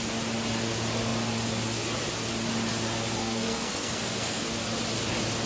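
Rainwater pouring in a heavy stream from a ceiling vent and splashing onto a subway track bed, a steady rushing splash. A steady low hum runs underneath.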